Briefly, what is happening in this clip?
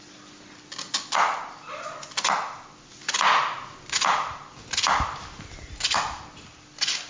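Kitchen knife chopping raw green plantain on a bamboo cutting board.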